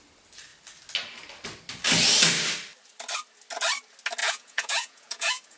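Cordless drill with a Phillips bit driving cam pins into a wooden panel. One longer run comes about one and a half seconds in, followed by a quick, even string of short bursts, about three a second.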